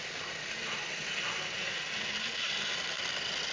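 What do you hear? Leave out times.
Battery-powered Trackmaster toy trains running on plastic track: a steady small-motor whir with wheel rattle.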